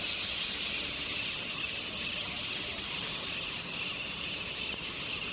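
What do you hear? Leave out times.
Steel bar induction hardening and tempering line running: a steady, loud high hiss with a faint thin high tone over it.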